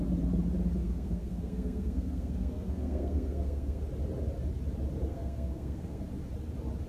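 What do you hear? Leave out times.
Steady low rumble and hum inside a car with its engine running.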